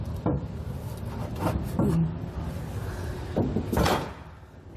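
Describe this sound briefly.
Powder-coated metal fifth-wheel base rail and hitch being shifted by hand in a pickup bed: irregular clunks and knocks of metal parts, about seven in all.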